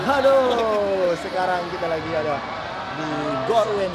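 Men's voices: a long, falling call, then short bits of untranscribed talk.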